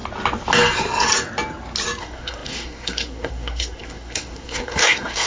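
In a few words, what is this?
cutlery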